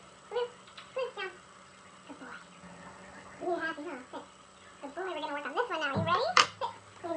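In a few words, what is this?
puppy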